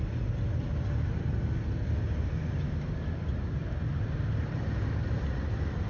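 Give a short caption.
Steady outdoor city background: an even low rumble with no distinct events.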